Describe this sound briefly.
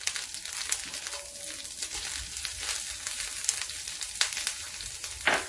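Chopped onion sizzling and crackling in hot melted butter in a non-stick frying pan, stirred with a wooden spoon.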